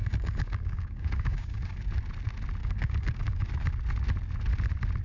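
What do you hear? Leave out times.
Heavy wind rumble on the microphone of a camera riding along a gravel trail by bicycle.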